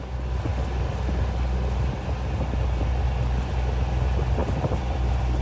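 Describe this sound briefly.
A small vehicle's engine running steadily while driving, with wind noise on the microphone.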